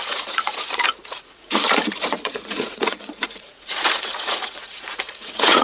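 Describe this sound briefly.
Dry sticks and kindling being handled by hand.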